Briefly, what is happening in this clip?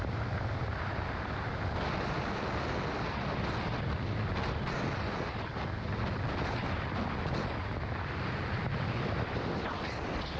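Wind rushing over a helmet-mounted GoPro Hero 5's microphone, with wheels rolling on asphalt, during a fast downhill longboard run near 50 mph.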